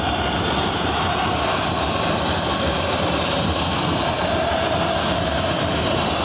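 Steady, loud din of a large crowd of spectators packed into an indoor sports hall.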